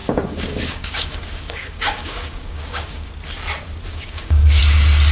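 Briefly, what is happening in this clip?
Cloth rubbing and wiping a small chrome part by hand, with light clicks and knocks of metal being handled.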